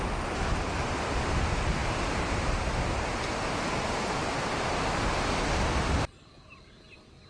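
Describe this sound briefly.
Heavy rain and wind, with gusts buffeting the microphone and a deep rumble.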